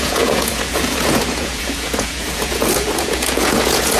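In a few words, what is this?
plastic bag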